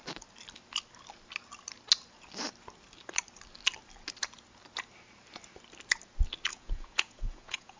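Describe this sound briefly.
A person chewing a mouthful of hongeo muchim, chewy unfermented raw skate in spicy seasoning: quiet, irregular chewing with many small wet clicks.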